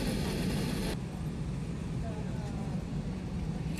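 Shop room tone: a steady low rumble, with faint voices in the background. A high hiss cuts off suddenly about a second in.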